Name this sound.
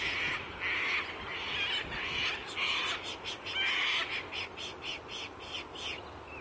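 fox whistle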